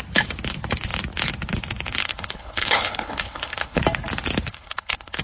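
Wood campfire crackling with many irregular sharp pops, and a louder crack about two and a half seconds in as a small hatchet splits kindling.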